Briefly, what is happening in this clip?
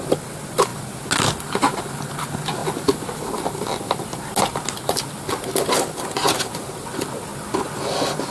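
Paper being handled, cut with scissors and pressed down by hand: scattered light taps, clicks and rustles.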